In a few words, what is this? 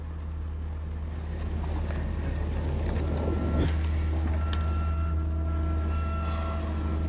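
drone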